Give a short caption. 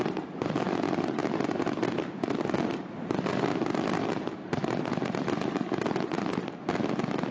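Aerial firework shells bursting.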